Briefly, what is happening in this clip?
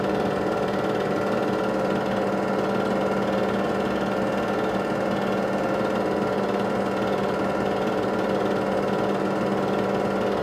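8mm film projector running: a steady motor hum with the fast, even clatter of its film-advance mechanism.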